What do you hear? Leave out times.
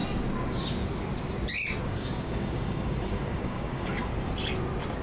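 Cockatiel chirping and chattering: a brief call.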